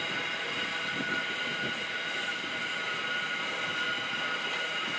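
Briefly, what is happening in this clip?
Empty steel-train wagons rolling past, wheels rumbling with a steady high-pitched squeal in several tones held throughout.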